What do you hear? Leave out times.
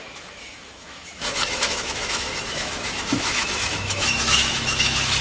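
Flour being sifted through a hand-shaken metal sieve: a rustling patter of flour falling onto a plastic sheet.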